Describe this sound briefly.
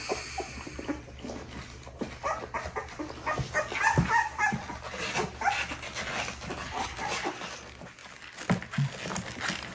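Two-week-old American bully puppies whimpering and squeaking in short, high calls, with scattered clicks and rustling around them.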